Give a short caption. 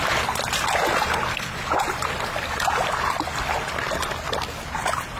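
Pond water sloshing and splashing as Labrador puppies and an adult Labrador swim, with three louder spells of splashing.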